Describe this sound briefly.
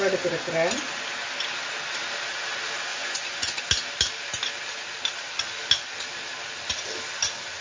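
Onion flower stalks frying in a hot non-stick pot, sizzling steadily as spoonfuls of curd go in.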